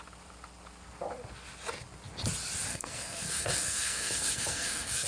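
A hand rubbing the back of a sheet of paper laid on a gel printing plate, pressing it down to pull a monotype print. A faint, soft rubbing hiss starts about two seconds in and stops shortly before the end, after a near-silent start.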